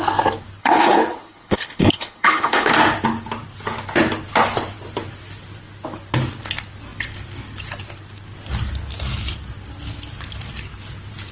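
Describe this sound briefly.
A metal spoon scraping and knocking against plastic tubs and a steel bowl as thick milk cream is scooped out, in irregular clatters.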